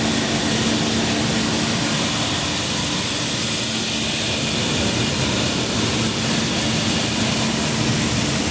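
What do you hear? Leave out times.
Coffee-processing machinery running steadily: a constant motor hum under a loud rushing hiss of green coffee beans moving over vibrating screen decks and chutes.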